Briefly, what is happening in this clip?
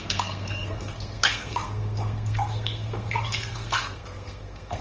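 Water splashing and lapping against rock as a kayak paddle dips and strokes through a narrow cave passage, with scattered drips and slaps.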